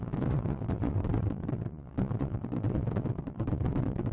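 Aerial fireworks going off in a dense barrage: a rapid run of bangs and crackling over a continuous low rumble, very loud, surging up just after the start.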